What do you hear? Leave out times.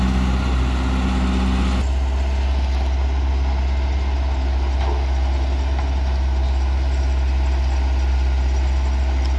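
BOMAG BW 211 D-40 single-drum road roller's diesel engine running steadily with a strong deep hum as the roller drives over a dirt road to compact it.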